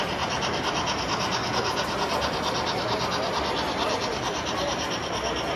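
Model steam locomotive's sound unit chuffing in a quick, even rhythm as the engine runs along the layout.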